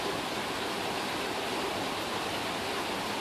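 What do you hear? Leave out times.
Steady rain shower falling, an even hiss.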